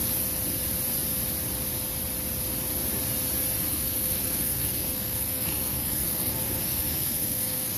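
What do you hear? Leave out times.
Compressed-air paint spray gun hissing inside a paint spray booth, its air flow and the booth's ventilation making a steady rushing hiss with a faint constant hum.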